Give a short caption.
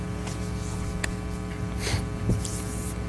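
Steady electrical mains hum.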